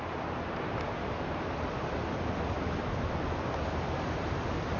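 Steady rushing wind noise on the microphone, an even hiss with no break.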